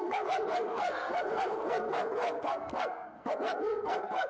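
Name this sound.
barking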